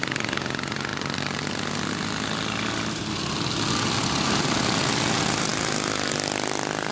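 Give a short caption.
Several racing lawnmowers' twin-cylinder flathead engines running hard.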